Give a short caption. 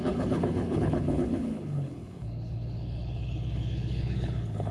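GMC Sierra Denali HD's 6.6-litre L5P Duramax V8 turbodiesel revving up as the truck accelerates.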